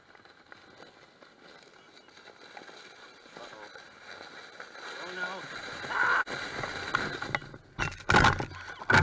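Foam sled sliding down a snowy slope, the scraping hiss of snow growing steadily louder as it picks up speed. Near the end come several loud thuds and crunches as the sled flips and the rider tumbles into the snow.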